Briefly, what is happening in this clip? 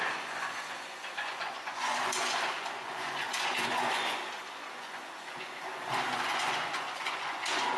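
Demolition of a steel-framed structure by a Hyundai hydraulic excavator.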